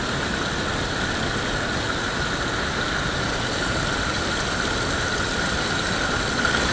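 Small spring forest stream running steadily over stones, an even rush of water.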